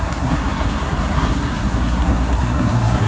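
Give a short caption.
Steady low rumble of outdoor background noise, with nothing standing out.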